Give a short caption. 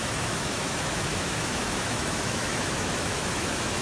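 Steady roar of jet aircraft cabin noise, engines and rushing air heard from inside an Il-76 transport in flight.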